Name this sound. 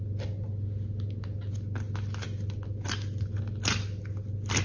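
slime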